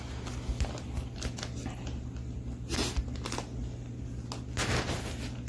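Plastic fish-shipping bag crinkling and rustling as it is handled, with two louder crackles about two and a half and four and a half seconds in.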